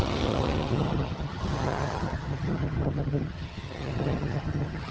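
Surf washing on the beach, with wind buffeting the microphone in uneven gusts.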